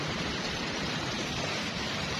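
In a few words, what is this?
water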